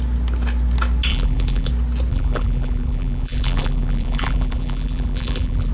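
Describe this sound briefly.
Close-miked eating of seafood-boil crab legs: shell cracking and chewing, with scattered sharp crunches.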